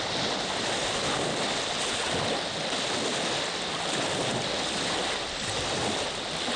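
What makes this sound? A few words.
lake waves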